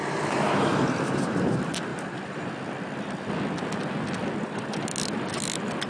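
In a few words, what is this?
bicycle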